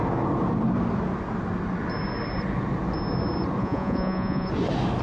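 Steady low traffic rumble heard from inside a parked car with a window cracked open. About one and a half seconds in come three short high beeps a second apart, then a fainter fourth just before the end, marking the 30-minute mark.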